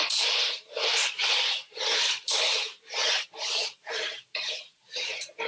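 Whiteboard duster wiping marker writing off a whiteboard: a run of quick rubbing strokes, about two a second.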